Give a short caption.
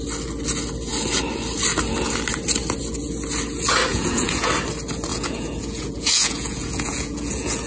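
Trading cards handled and slid against each other, with faint clicks and rustles.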